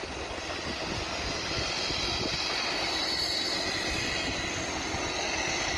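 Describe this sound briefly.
Concrete pump truck's engine running steadily with a constant whine and deep rumble as concrete is pumped through the boom.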